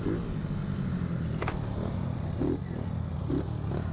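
Two single-cylinder four-stroke motorcycles, a Honda Fan 160 and a Titan 150 with a performance cam, running together at road speed. Their engine note is steady and loud, mixed with rushing air.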